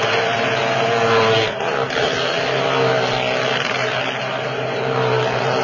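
Motorcycle engines running steadily at speed as the bikes circle the wall of a wall-of-death drum, with a brief dip in level just under two seconds in.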